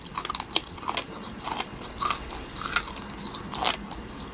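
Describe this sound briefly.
Biting and chewing a Nerds Rope: the tiny hard Nerds candies on the gummy rope crunch in many short, sharp crackles and clicks throughout.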